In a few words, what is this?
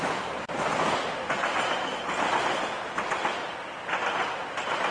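train wheels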